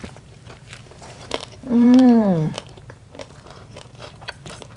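People chewing fish tacos, with soft crunching and small mouth clicks. About two seconds in comes a long "mmm" of enjoyment that dips in pitch at the end, the loudest sound here.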